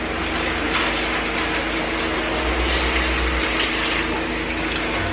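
A steady machine hum of several held tones over an even hiss, with a low rumble that swells for about a second around the middle.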